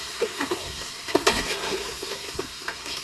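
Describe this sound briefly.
Meat sizzling in an aluminium pot on a gas stove while a metal spoon stirs it, scraping and clinking against the pot.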